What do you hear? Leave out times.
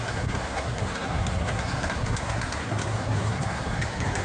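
Gusty wind rumbling on the microphone.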